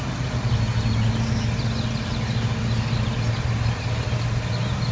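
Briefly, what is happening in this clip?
Outdoor background: a steady low hum, with faint high chirps now and then.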